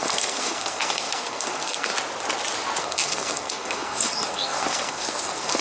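Footsteps of several people walking on a dirt path, uneven short steps, with a brief high bird chirp about four seconds in.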